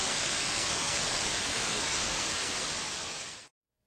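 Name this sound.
static noise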